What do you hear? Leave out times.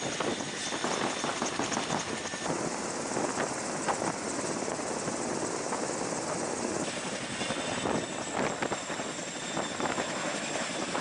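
Helicopter running close by: a steady high turbine whine over a broad rush of rotor and engine noise.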